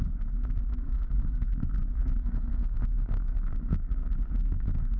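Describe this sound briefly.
Steady, loud low rumble of wind buffeting the camera microphone and a knobbly bike tyre rolling over a rough gravel and mud trail.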